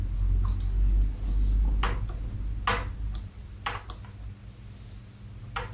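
A handful of light, sharp metal clicks and taps at irregular intervals as the screwdriver, pull rod and nut of a Triumph Trident T160's clutch operating mechanism are handled. Under them is a low rumble that dies away about two and a half seconds in.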